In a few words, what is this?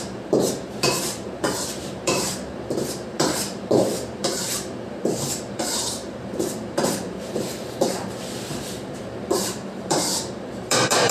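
spoon in pan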